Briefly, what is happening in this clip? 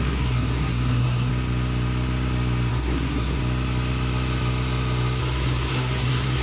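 Kawasaki Ninja ZX-6R 636's inline-four with a Scorpion Red Power exhaust being started. A faint steady whine comes first.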